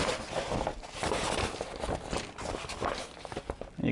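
Woven fabric laundry bag rustling and scuffing irregularly as it is handled and opened by hand.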